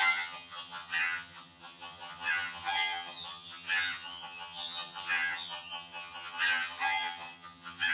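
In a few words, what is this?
junglefowl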